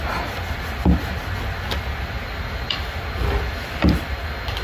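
Three light clicks or taps of a handheld coating thickness gauge's probe being set down on the car's painted body panel to take readings, the first, about a second in, the loudest with a dull knock.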